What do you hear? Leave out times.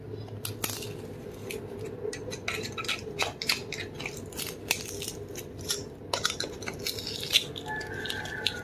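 Pliers gripping and prying the rusty sheet-metal ferrule of a paintbrush off its plastic handle.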